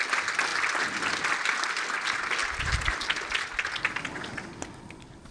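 Audience applauding: many hands clapping, the clapping thinning and dying away over the last couple of seconds.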